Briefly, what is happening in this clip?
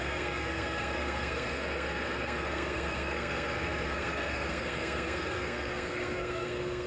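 Shopsmith 10ER headstock driven through its belt and pulleys by a Leeson 3/4 HP DC motor under a speed controller.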